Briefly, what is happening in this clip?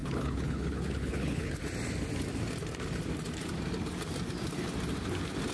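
Small wheels of a loaded flatbed hand cart rolling over rough asphalt: a steady low rumble with a gritty rattle.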